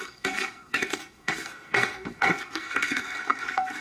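A spoon clinking and scraping against a mixing bowl while stirring yeast into water and sugar for pizza dough. There are sharp taps about twice a second, then a quicker run of small clicks and scrapes over the last second or so.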